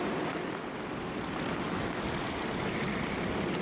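Honda 5.5 hp single-cylinder four-stroke kart engines running at race speed as the karts pass, a steady drone.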